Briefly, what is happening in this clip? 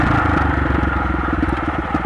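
Motorcycle engine running loud as it rides over rough dirt and gravel, its note rising and falling with the throttle.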